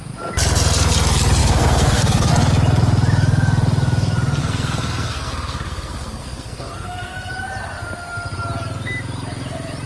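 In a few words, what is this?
vehicle engine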